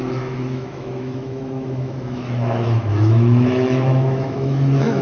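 Small airplane's engine droning steadily, its pitch shifting a few times as the plane dives toward the sea.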